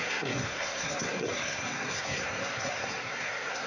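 A short laugh in the first second and a half, followed by the steady hum of the arena crowd in a TV basketball broadcast, picked up from the television's speaker.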